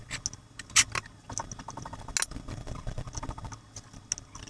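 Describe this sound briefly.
Rapid small clicks and rattles of cables, wire leads and connectors being handled and pulled off an airbag module's circuit board, played back at several times normal speed.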